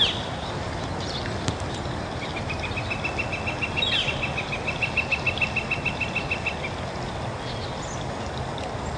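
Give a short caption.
Birdsong outdoors.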